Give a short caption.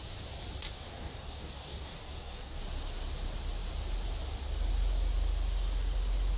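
Steady hiss of a flowing creek with low wind rumble on the microphone.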